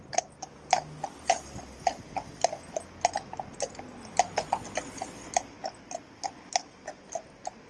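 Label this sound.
horse hooves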